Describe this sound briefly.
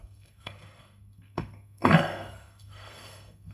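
A man breathing hard in short bursts, with gasps and coughs, from the burn of a Carolina Reaper chip on his tongue.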